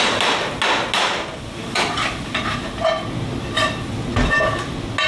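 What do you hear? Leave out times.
A cooking utensil clinking and scraping against a frying pan, stirring a thickening flour-and-broth mix of onions and garlic, with sizzling underneath. The taps come irregularly, in quick runs.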